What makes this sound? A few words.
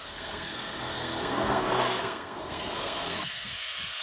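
power tool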